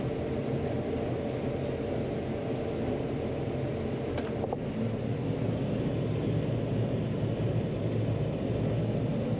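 John Deere 9500 combine harvesting corn, heard from inside the cab: the engine and threshing machinery run in a steady, dense drone. A short click comes about four seconds in.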